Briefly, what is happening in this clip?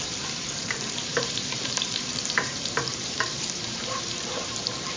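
Minced garlic sizzling in oil in a nonstick pot, stirred with a spatula that clicks and scrapes against the pan.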